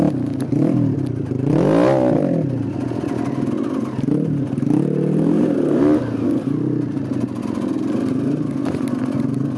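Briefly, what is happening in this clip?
Off-road dirt bike engine running at low speed while the bike is ridden slowly, its revs rising and falling with the throttle.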